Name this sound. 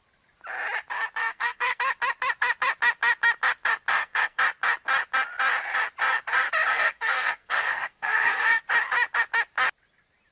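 chicken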